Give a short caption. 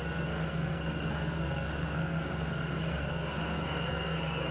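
Harrison 12-inch swing lathe running steadily, its drive humming with a whine on top, while a boring bar takes a continuous cut inside a steam locomotive cylinder casting.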